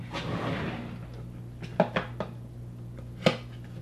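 Handling of a vinyl figure and its plastic display case: a soft rustle of packaging, then a few light clicks and taps of plastic, the sharpest about three and a half seconds in.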